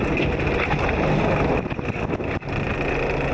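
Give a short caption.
Fishing boat's engine running steadily, with wind noise on the microphone.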